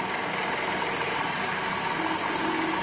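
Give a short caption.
Metal lathe running steadily while its cutting tool turns down a steel truck input shaft, peeling off curling chips.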